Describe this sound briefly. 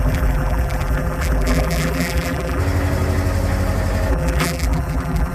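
Fuchs 301 cable excavator's engine running steadily while the machine digs, heard from inside the cab.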